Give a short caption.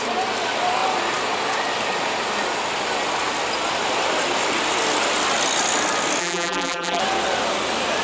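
Outdoor crowd ambience: faint, indistinct voices over a steady wash of background noise.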